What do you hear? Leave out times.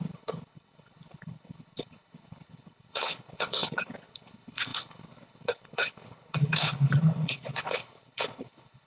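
Scattered light clicks and clinks, in two clusters split by a short pause.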